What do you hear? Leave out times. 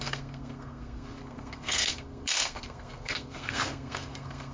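Irregular knocks, clicks and clatters of camp gear being handled and packed away.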